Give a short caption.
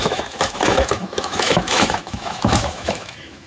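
Cardboard box insert being handled by hand, with short scraping and tapping noises of card against card.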